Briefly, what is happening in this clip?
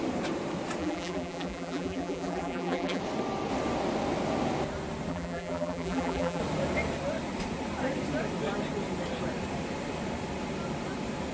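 Airliner cabin during boarding: indistinct chatter of passengers and crew over a steady background hum.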